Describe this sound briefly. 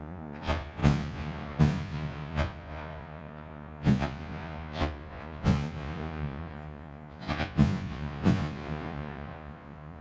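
Aerial fireworks shells bursting in a professional display: a long run of sharp bangs at irregular intervals, often several in quick succession, each trailing off in an echo.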